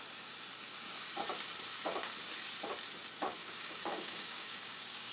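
Diced onion sizzling steadily in a frying pan while a slotted spoon stirs it, scraping across the pan about five times.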